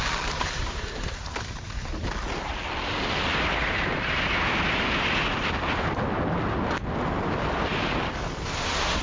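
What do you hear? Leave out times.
Wind buffeting the microphone of a body-worn action camera during a fast ski run, with skis hissing and scraping over firm groomed snow. The rush swells and dips with each turn.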